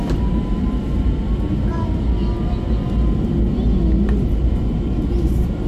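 Tram running on its rails, heard from inside the car: a steady low rumble of wheels and running gear, with a faint electric motor whine rising in pitch near the start and a few light clicks.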